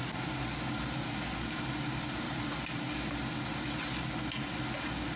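Minced pork sizzling in a nonstick frying pan over a steady low hum, with a few light knocks of a wooden spatula against the pan, about two and a half and four seconds in.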